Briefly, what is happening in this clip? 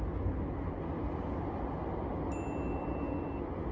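Metro train carriage in motion: a steady, loud rumble and rattle of the running train.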